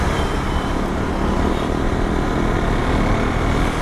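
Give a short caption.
KTM Duke motorcycle ridden at road speed: engine and wind noise run steadily.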